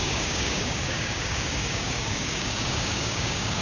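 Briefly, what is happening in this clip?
Steady rushing noise of a waterfall's falling water, even and unbroken.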